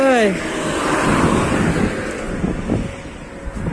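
A vehicle passing on the road, its tyre and road noise swelling and fading over about two seconds, with wind on the microphone. A short falling vocal sound comes right at the start.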